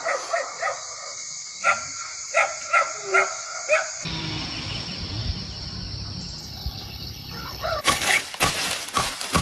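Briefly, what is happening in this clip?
Steady high chirring of insects with a run of short animal calls over it.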